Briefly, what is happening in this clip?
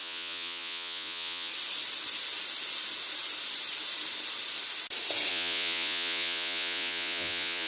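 Marinated chicken skewers sizzling in a hot ridged grill pan.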